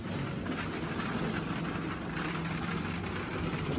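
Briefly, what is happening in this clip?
Supermarket background noise.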